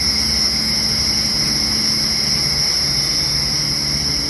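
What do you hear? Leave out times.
Steady rushing of the flame burning under a cooking pot.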